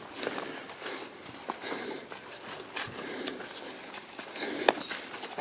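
Hikers' footsteps and light rustling on a dirt forest trail strewn with dry leaves and roots, soft and irregular, with a sharper tap about four and a half seconds in.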